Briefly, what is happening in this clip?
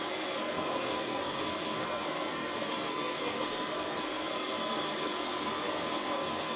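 Ambulance engine idling: a steady, unbroken drone with a constant high tone running through it.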